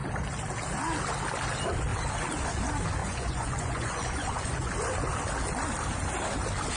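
Pangasius catfish splashing and churning at the pond surface in a feeding frenzy, with wind rumbling on the microphone. Near the end, a thrown handful of feed pellets hits the water with a brief spattering hiss.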